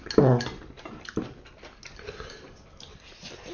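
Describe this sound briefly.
Eating at the table: chopsticks clicking and scraping against ceramic bowls in many small taps.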